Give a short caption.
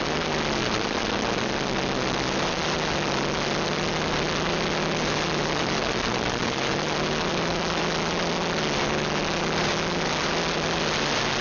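ETFD2 multicopter's electric motors and propellers droning under a strong, steady hiss, their pitch drifting slowly up and down as the throttle changes.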